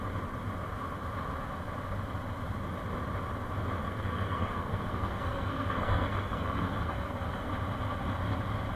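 Steady running noise of a vehicle driving slowly on a concrete road: a constant low engine hum under an even road and tyre noise, swelling slightly about five and a half seconds in.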